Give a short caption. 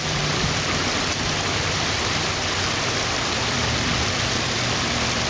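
Shallow creek water running over rocks: a steady rushing hiss.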